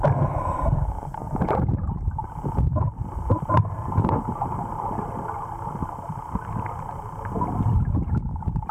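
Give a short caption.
Muffled underwater sound through a camera housing: water rushing and gurgling, with many scattered clicks and knocks.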